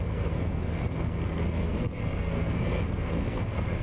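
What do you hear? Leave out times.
1961 Chevrolet Corvair Rampside's rear-mounted air-cooled flat-six running steadily at freeway cruising speed, heard inside the cab together with road noise.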